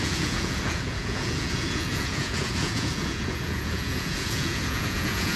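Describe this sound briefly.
Loaded covered hopper cars of a long freight train rolling past: a steady, loud rumble and clatter of steel wheels on the rails, with a few brief high squeals.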